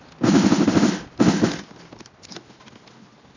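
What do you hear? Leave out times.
Industrial sewing machine stitching the seams of a suede glove in short spurts.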